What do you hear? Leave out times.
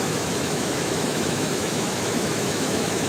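Steady rush of a waterfall in full flow, water spilling over a mossy rock dome into a river.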